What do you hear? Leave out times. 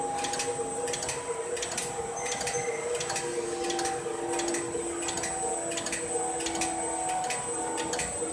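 Chin chin dough cutting machine running: a steady motor hum with regular, rapid clicking from the cutting mechanism, and a faint high whine.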